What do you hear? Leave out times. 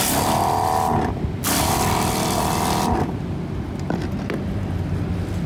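Handheld trigger spray gun blasting water over a scale RC truck in hissing bursts.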